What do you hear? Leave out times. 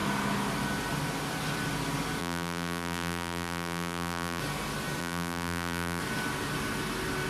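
Steady hum and whir of running machine-shop equipment, with several steady tones held over a noisy background that shift a little as the listener moves around.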